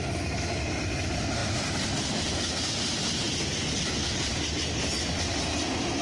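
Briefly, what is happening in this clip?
CSX freight train cars rolling past close by: a steady, loud rumble with the clatter of wheels over the rails.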